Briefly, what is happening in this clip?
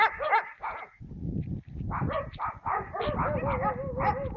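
A dog barking in rapid bursts of yaps.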